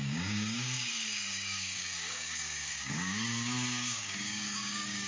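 Dirt bike engine revving as it rides past, its pitch climbing in two bursts of throttle, near the start and again about two and a half seconds in.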